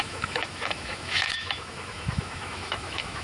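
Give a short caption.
KWA KMP9 gas blowback airsoft SMG firing semi-auto shots, each a sharp crack as the slide cycles.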